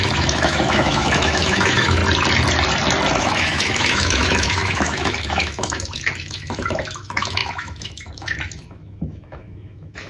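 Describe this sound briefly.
Hot water poured into an empty clear plastic storage tub, splashing on the plastic bottom.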